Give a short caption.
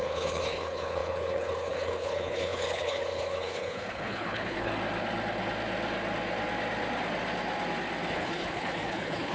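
Big Bud 525/50 four-wheel-drive tractor's Detroit Diesel 16V-92 engine running steadily while pulling a folded soil finisher, heard in several abrupt cuts.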